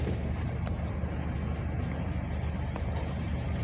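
Steady low rumble of a GAZ Next minibus's engine idling while the bus stands still, heard from inside the passenger cabin, with a couple of faint clicks.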